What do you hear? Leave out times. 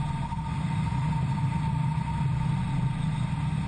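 Ultralight trike's engine and propeller droning steadily in flight.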